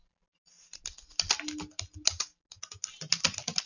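Computer keyboard typing: after a near-silent first second, a fast, uneven run of key clicks.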